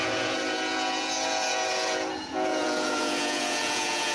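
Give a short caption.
Diesel freight locomotive air horns sounding loud, sustained chords.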